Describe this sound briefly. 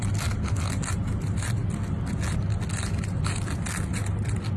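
Two hamsters nibbling pink wafer chocolates: a quick, uneven run of small dry crunches over a steady low hum.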